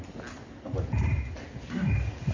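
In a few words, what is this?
voices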